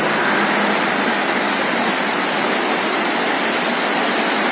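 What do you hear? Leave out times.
Mountain river rushing over rocks: a steady, unbroken water noise.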